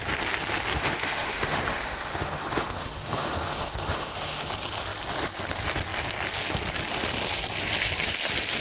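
Clear plastic wrapping crinkled and rubbed by hand close to the microphone: a continuous fine crackling, a little stronger near the end.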